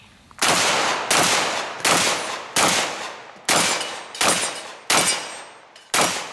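Mossberg 930 JM Pro semi-automatic 12-gauge shotgun firing nine rounds in quick succession, about one every three-quarters of a second, starting about half a second in, each shot trailing off before the next.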